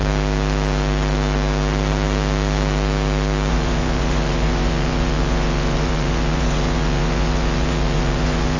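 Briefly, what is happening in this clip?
Low, steady electrical mains hum with a buzzy row of overtones over a layer of hiss.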